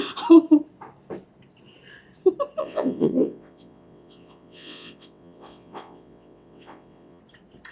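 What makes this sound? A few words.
laughter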